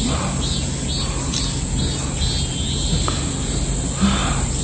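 A steady, high-pitched drone of insects singing in the summer trees, with a faint rapid pulsing above it that stops about three seconds in.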